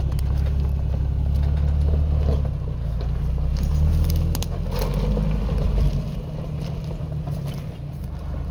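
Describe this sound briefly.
A 4x4's engine running at low speed, its low hum rising and easing off a few times, with scattered crunches and clicks from tyres on rock and gravel.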